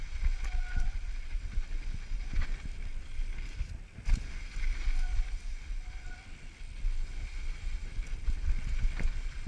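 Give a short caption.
Mountain bike rolling over a dirt singletrack: wind buffeting the camera microphone with a low rumble, over tyre noise on dirt and scattered sharp knocks and rattles from the bike on bumps.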